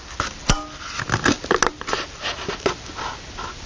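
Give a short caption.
Sporadic sharp cracks and clicks of airsoft pistol shots and plastic BBs striking hard surfaces.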